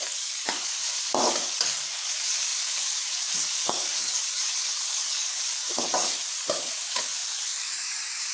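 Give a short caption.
Chopped capsicum, carrot and boiled chicken sizzling in hot oil in an aluminium wok, stirred and scraped against the pan by a metal slotted spoon in several separate strokes over a steady sizzle.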